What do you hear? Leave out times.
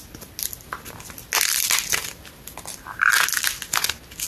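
Dried clay figure being bent and broken apart by hand.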